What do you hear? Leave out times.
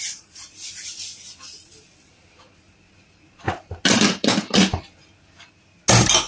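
Kitchen handling noise as dried herbs and seasoning are sprinkled over a tub of grated raw potato.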